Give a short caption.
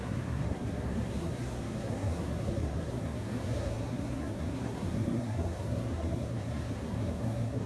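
A charter fishing boat's engines running steadily at cruising speed, a low even drone, with rushing water from the wake.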